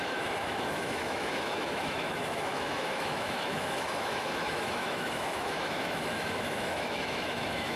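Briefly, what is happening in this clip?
EP2K electric locomotive and its passenger coaches passing close at speed.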